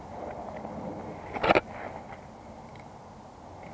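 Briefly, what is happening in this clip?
Birds calling again and again, in short repeated calls with bursts of higher calls, over a steady low rush of river water and wind. One sharp click.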